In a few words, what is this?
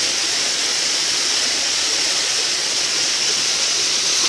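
waterfall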